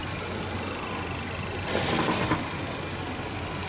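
A person sipping and tasting beer from a glass: mostly quiet room tone, with one soft breathy hiss about two seconds in.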